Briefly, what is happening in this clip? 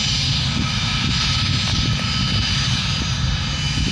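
Small twin-engine business jet's rear-mounted turbofans whining at taxi power.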